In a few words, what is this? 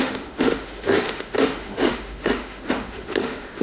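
chewing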